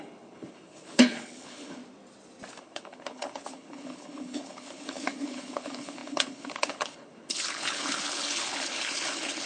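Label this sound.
water tap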